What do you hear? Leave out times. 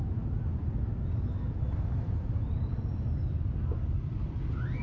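Steady low rumble of street traffic with motorbikes and cars, with faint voices in the background.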